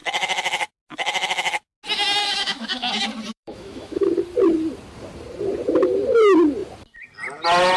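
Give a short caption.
A string of animal sounds.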